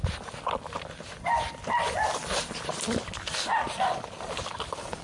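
Puppies nursing from their mother, giving several short squeaks and whimpers, bunched about one and a half seconds in and again about three and a half seconds in, over small wet suckling and smacking clicks.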